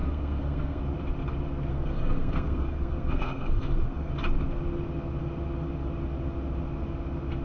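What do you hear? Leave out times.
Cat 308 CR excavator's diesel engine running steadily while the machine works, heard from inside the cab, with scattered clusters of sharp clicks and knocks as the bucket and arm move dirt.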